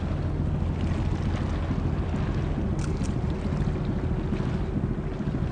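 Steady low drone of a large ship's engines and machinery, with wind rumbling on the microphone. Two brief high clicks about halfway through.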